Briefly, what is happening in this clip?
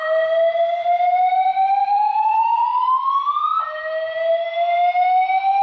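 EST Genesis fire alarm speaker strobes sounding a loud slow-whoop evacuation tone.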